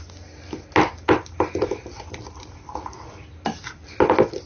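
Black plastic spatula stirring mashed banana and egg into flour in a glass bowl: a sharp clink at the start, then scattered soft knocks and scrapes against the glass.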